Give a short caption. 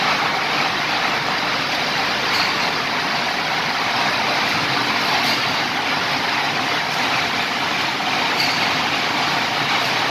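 Plastic tape extrusion line running steadily: the stretching unit's godet rolls and the tapes moving at speed make an even hiss, with a few faint ticks.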